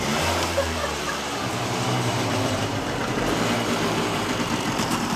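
Small motor scooter engine running, its pitch rising briefly near the start and then holding steady.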